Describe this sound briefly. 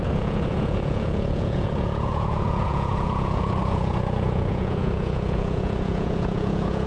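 Small go-kart engine running under load.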